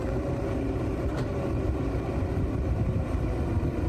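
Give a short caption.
Cat 312B hydraulic excavator's diesel engine running steadily under load while it dumps soil into a dump truck and swings back.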